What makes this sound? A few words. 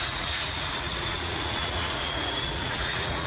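jet engine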